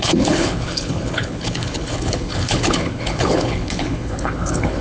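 Metal fork clicking and scraping against a non-stick air fryer basket and the chicken wings in it as they are turned: a run of light knocks, the loudest about a third of a second in.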